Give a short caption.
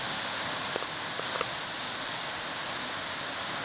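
Waterfall pouring into its plunge pool.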